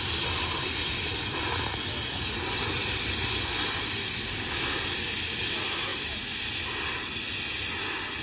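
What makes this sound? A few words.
steam locomotive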